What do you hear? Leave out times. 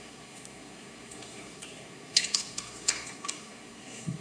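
Computer keyboard being typed on.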